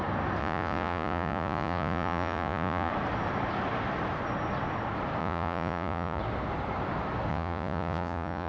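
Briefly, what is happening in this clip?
Steady hum of distant vehicle traffic.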